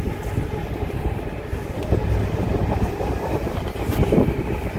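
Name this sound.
boat engine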